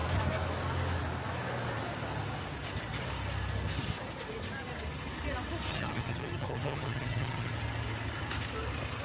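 A minivan's engine running as it creeps slowly along a street, a steady low hum over general traffic noise, with faint voices of passers-by about five and a half to six and a half seconds in.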